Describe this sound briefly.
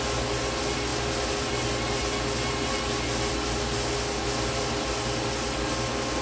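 Main spindle of a Tsugami CNC Swiss-type lathe running at a steady speed: an even whir with a few steady tones held throughout.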